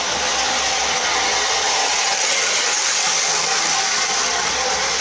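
MTH RailKing Amtrak O-scale model locomotive running on its track, giving a steady mechanical whir and rumble.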